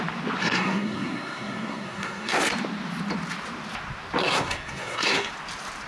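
Truck camper's manual roll-out awning being set up: four short scraping rattles as its arms and support legs are slid and set in place, the loudest about two seconds in.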